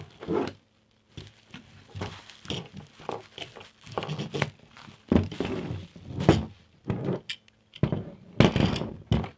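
Bubble wrap crinkling and rustling as it is pulled off a camera stabilizer, with irregular knocks and thunks as the stabilizer is handled and set down on a table.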